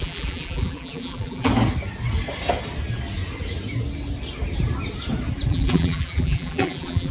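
Outdoor ambience: a steady low rumble of noise with faint bird chirps and a few light clicks.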